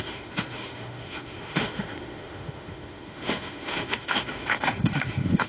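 Small metal hand shovel digging into dry, stony soil: sharp scrapes and clinks of the blade against dirt and pebbles, few at first and coming thicker and louder in the second half.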